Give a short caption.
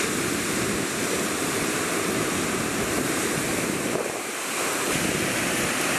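Surf breaking and washing up a sandy beach, with wind buffeting the microphone.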